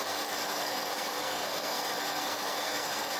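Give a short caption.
Hoover Aquamaster S4470 vacuum motor running with a steady whine and rush of air.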